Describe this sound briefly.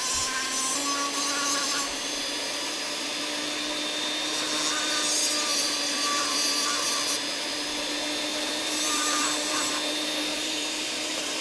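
Foredom flexible-shaft rotary grinder running with a steady whine, grinding oil-relief notches into the cone of a steel Muncie third-speed gear, with short harsher spells of scraping as the bit bites.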